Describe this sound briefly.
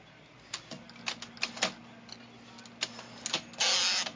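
An IBM Selectric electric typewriter powered up.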